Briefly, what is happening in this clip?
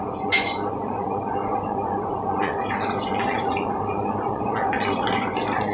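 Wet ground coconut squeezed by hand in a strainer to press out coconut milk: irregular squelches and liquid dribbling into the bowl.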